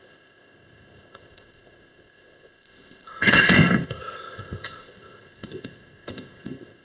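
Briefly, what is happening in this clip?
Scattered light clicks and short knocks of a small circuit board being handled and set down on a bench, with quiet gaps between.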